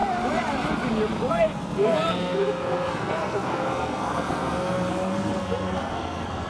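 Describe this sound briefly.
A 2012 Volkswagen GTI with an APR Stage 1 tune and Magnaflow cat-back exhaust, lapping the racetrack, heard from a distance.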